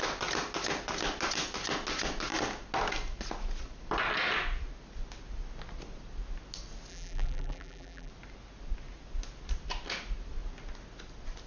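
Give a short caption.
A deck of cards being shuffled by hand.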